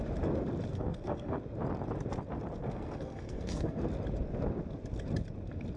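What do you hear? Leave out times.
Mountain bike riding fast down a rough dirt trail: tyres rolling over the dirt and the bike rattling over bumps in many sharp knocks, under a steady rumble of wind on the microphone.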